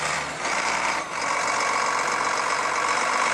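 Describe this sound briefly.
Challenger MT655B tractor's diesel engine running steadily, its speed stepping up and back down several times.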